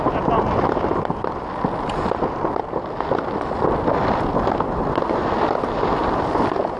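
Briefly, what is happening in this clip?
New Year's fireworks salvos going off all over the city: a continuous crackle of many bangs and pops from near and far, with no break.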